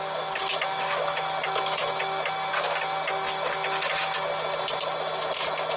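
A 3D printer running, its stepper motors singing in short steady-pitched notes that change every fraction of a second. Over it come light clicks and clatter as utility knives, pliers and pencils are dropped into a plastic holder.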